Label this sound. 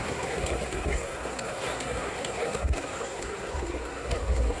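model train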